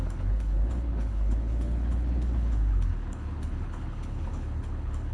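Car driving on a mountain road, heard from inside the cabin: a steady low rumble of engine and road noise that eases off about three seconds in, with a faint regular ticking a few times a second.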